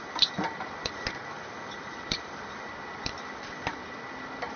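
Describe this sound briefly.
Metal spoon clinking and scraping against the sides of a stainless steel pot while stirring milk: about ten sharp, irregular clicks.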